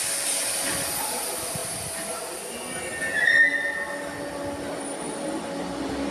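Merseyrail Class 508 electric multiple unit pulling out of an underground station platform: a steady rush of running noise, with a brief wheel squeal about three seconds in and a low hum strengthening near the end as the train picks up speed.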